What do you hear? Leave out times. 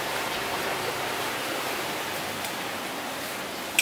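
Steady background hiss.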